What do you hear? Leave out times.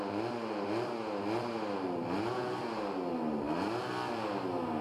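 Yamaha Mio J scooter's single-cylinder four-stroke engine, bored out to 130cc for racing, revving hard over and over. The pitch climbs and drops in long sweeps.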